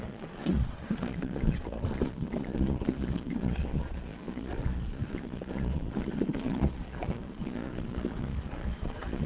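Mountain bike descending a rough dirt singletrack: tyres rolling and bumping over dirt and rocks, the bike rattling with frequent irregular knocks, and wind buffeting the microphone.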